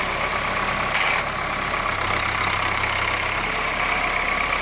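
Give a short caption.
Farm tractor's diesel engine running steadily close by as it works a field with a mounted plough.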